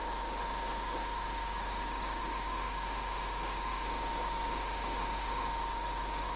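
Airbrush spraying paint: a steady hiss of air with a steady whine underneath.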